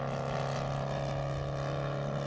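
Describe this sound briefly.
Scratch-built 1:3 scale Siemens & Halske Sh 11 radial engine of a large model Udet Flamingo biplane running steadily in flight, a propeller drone holding a fairly even pitch.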